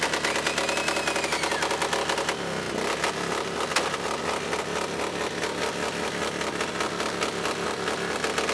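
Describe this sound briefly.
Yamaha Star motorcycle engine revved hard and held at high revs, loud throughout, with a rapid pulsing beat.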